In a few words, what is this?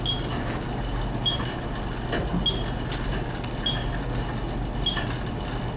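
metronome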